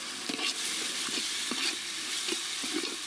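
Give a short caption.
Spice paste sizzling as it fries in a large metal pot.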